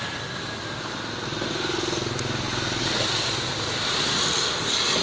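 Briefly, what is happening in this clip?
Street traffic: cars and motorcycles passing on the road.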